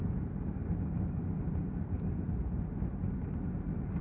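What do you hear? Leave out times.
Steady cabin noise inside an Airbus A330 airliner in flight: an even, deep rumble of engines and airflow with a faint steady whine above it.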